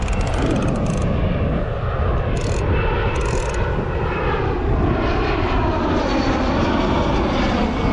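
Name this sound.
engine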